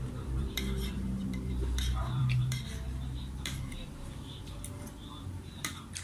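Metal fork and spoon clinking and scraping against a ceramic plate during eating, with about seven sharp clinks spread unevenly. A low hum runs underneath, strongest in the first half.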